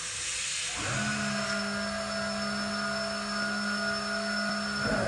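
Compressed air hissing steadily out of the air casters of a heavily loaded air caster transport platform as it floats. About a second in, a steady whistling hum joins the hiss.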